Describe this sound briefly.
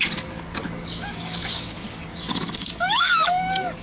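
Baby macaques giving short, high, arching coo calls and squeaks several times.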